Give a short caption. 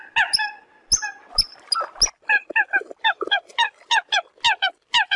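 Eurasian coot giving its flock-gathering call.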